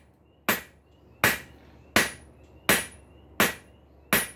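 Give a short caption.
Hand hammer striking a hot high-carbon steel bar on an anvil, drawing it down square.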